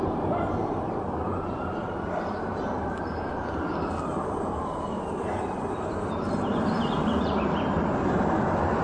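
Jet engines of a Boeing 757 freighter passing low overhead on approach to land, a steady rushing rumble that grows a little louder near the end.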